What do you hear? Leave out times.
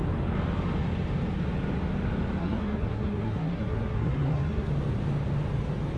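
Motor scooter and motorcycle traffic running close by on a city street, heard from a moving bicycle, under a steady low wind rumble on the camera microphone.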